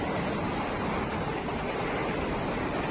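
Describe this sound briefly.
Loud, steady rushing noise of a moving passenger train heard from on board: wheels on the rails and the rush of air, with no pauses or distinct events.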